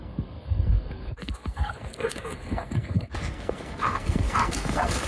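Labrador retriever moving through forest undergrowth: uneven paw footfalls and rustling of the vegetation, with repeated short bursts of noise in the second half. The sound changes abruptly twice, at cuts between clips.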